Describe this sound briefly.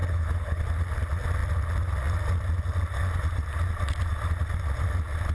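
Wind buffeting the microphone of a handlebar-mounted camera on a high-speed road-bike descent: a loud, steady, low rumble.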